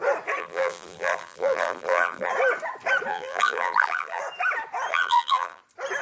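Hunting dogs barking and yelping at a caught pig, in quick repeated calls, several a second, that pause briefly near the end.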